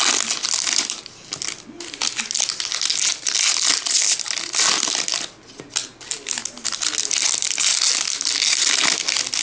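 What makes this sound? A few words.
foil wrapper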